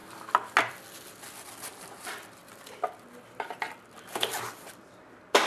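Hard plastic graded-card slabs clacking and tapping against each other and the cardboard box as they are lifted out: a scatter of short clicks, the loudest a sharp knock near the end.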